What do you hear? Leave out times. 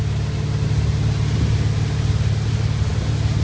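Motorboat engine running at a steady towing speed, a constant low drone, under a steady rush of wind and churning wake water.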